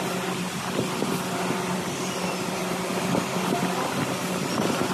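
A steady low hum with a faint held tone, and scattered light clicks and taps a few times a second.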